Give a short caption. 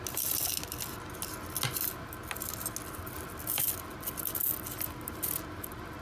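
Costume jewelry (metal bangles, chains and beads) clinking and rattling against each other in a cardboard box as a hand digs through the tangle to work a bangle free.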